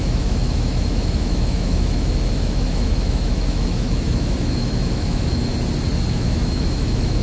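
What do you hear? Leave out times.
Loud, steady engine-room machinery noise aboard a ship: a deep rumble of running machinery with a constant high whine.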